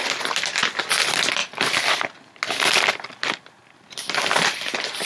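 A packable printed fabric tote bag being unfolded from its pouch and shaken out, its fabric rustling and crinkling in several bursts with short pauses between.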